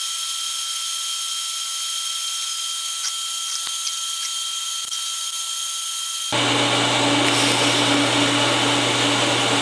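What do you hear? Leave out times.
TIG welding arc on stainless steel: a steady electric hiss and buzz with a thin, high whine.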